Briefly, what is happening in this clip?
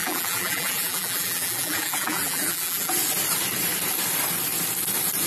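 Spatula stirring a vegetable and paneer filling in a frying pan over a gas flame, just after a cornflour-and-water mix has gone in. A steady sizzle runs under repeated scrapes and clacks of the spatula against the pan.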